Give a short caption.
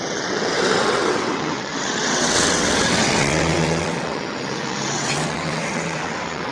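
Road traffic driving past.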